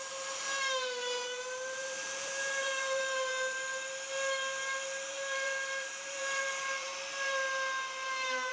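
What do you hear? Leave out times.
CNC router's high-speed spindle whining steadily as its bit carves a relief pattern into wood.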